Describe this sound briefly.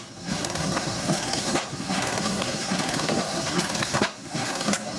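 Large antique single-cylinder horizontal stationary engine with heavy twin flywheels running.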